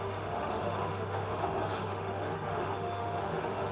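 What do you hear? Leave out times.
Metal lathe started up: a few light clicks.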